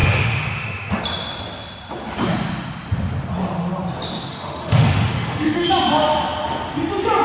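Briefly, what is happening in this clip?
Basketball bouncing on an indoor court floor: several sharp thuds, each echoing in the large gym hall.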